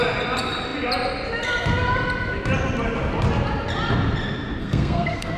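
Game sound of a basketball game in a large gym: a basketball bouncing on the hardwood court, with faint distant voices from players and spectators.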